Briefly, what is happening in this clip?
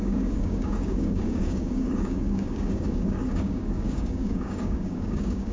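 Tram car running on rails.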